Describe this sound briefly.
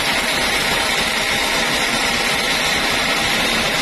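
Sawmill band saw running steadily with a constant whine, its blade cutting through a teak log.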